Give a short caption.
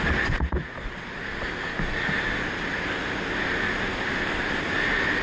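Steady rushing noise from a head-mounted action camera carried by a moving airsoft player.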